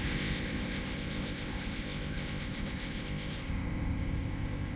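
Steady running hum of machinery, like an engine idling, with a high hiss that cuts off about three and a half seconds in.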